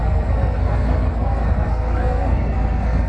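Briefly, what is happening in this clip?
Street traffic noise: cars passing on a city street over a steady low rumble.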